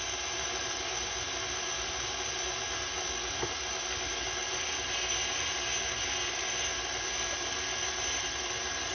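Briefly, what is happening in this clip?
KitchenAid Classic Plus stand mixer running steadily, its wire whip beating cake batter in a stainless steel bowl: an even motor hum and whir.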